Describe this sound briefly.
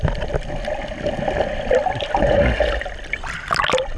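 Muffled underwater water noise, sloshing and gurgling, heard through a camera held underwater.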